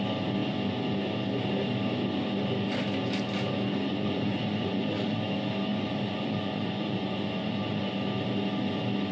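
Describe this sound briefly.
Światowit M4 impeller washing machine washing a load, its Eda SED-110-4 capacitor-run motor running with a steady hum under the churning of water and laundry in the tub. A few short clicks come at scattered moments.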